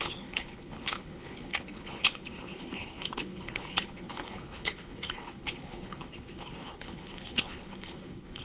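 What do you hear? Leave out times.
A man eating chicken wings close to the microphone: biting and chewing, tearing meat from the bones.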